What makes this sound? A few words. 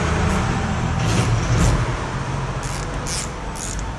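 ratchet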